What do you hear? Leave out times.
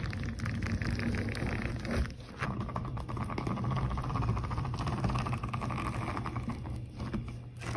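Metal scraper pushing hardened wax off a honeycomb mould: a continuous crunching, crackling scrape as the wax breaks away in sheets.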